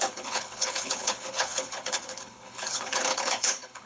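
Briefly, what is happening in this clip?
Hard plastic toy parts clicking and rattling as a missile is worked loose from its mount on a 1988 G.I. Joe Rolling Thunder vehicle.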